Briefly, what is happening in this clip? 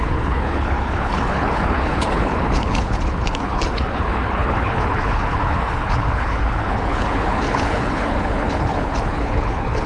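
An emergency vehicle's siren wails.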